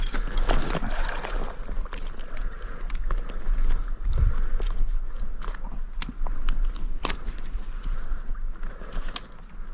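Irregular clicks and crunching of close handling noise as hands work a trout in a landing net, over a steady low rumble.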